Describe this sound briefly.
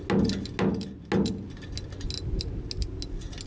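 Hand ratchet clicking in short runs as the clamp bolt on an exhaust tip is tightened.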